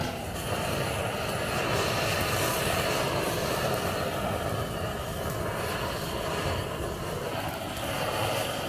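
Long-nozzle handheld gas torch burning steadily, its flame held on a whole rockfish on a wire grill grate.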